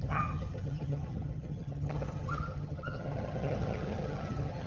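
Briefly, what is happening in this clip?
A vehicle engine idling with a steady low rumble amid street noise.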